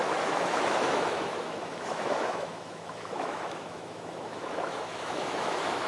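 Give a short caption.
Small waves breaking and washing up a sandy beach among rocks.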